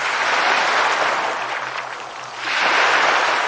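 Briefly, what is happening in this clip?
Small sea waves breaking and washing up a beach.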